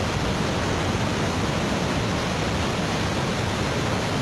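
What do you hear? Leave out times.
Swollen, muddy monsoon floodwater rushing over falls and through rapids.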